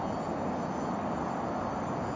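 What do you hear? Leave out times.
Steady roar of distant city traffic, an even rushing hum with no single vehicle standing out.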